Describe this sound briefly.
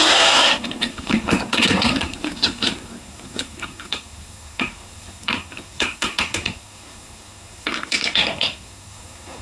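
A drill press motor spins up with a rising whine.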